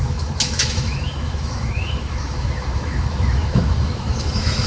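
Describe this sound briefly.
Backyard ambience: a steady low rumble with a few short bird chirps, broken by several sharp knocks and scrapes from work on a length of lumber.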